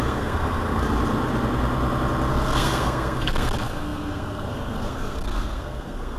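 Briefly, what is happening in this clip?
Mercedes-Benz Citaro city bus engine idling at a standstill with a steady low hum.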